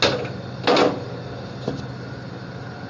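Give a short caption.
Metal spoon and a kadhai (wok-like pan) heaped with cream clinking and knocking against each other and the gas stove as the pan is handled and set on the burner.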